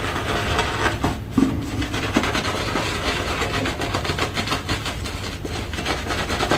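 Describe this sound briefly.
Shaving brush bristles swirling lather on the face: a faint, fast, scratchy brushing rustle.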